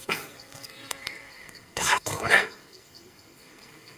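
Insects calling in a faint, fast, even pulse, with short bursts of rustling in dry grass and undergrowth, the loudest about two seconds in.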